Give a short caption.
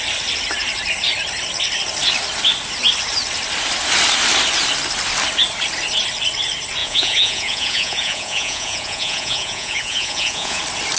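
Outdoor hillside ambience: a steady high insect drone under many short bird chirps.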